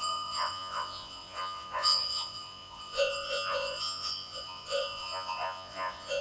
Montargil, Ponte de Sor Municipality, Portugal - goat bells
Goats on a field, bells ringing, Foros dos Mocho, Montargil, stereo, church-audio binaurals clipped on fence, zoom h4n
14 February 2012, 08:39